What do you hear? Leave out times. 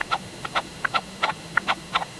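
Red-legged partridge calling.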